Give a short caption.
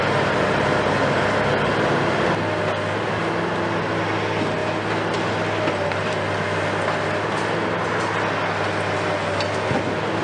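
Hitachi KMC 520 BTV demolition excavator's diesel engine and hydraulics running steadily, with the hiss of a dust-suppression water spray.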